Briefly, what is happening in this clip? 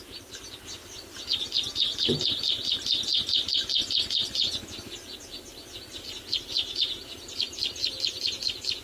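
Raptor nestlings calling from the nest.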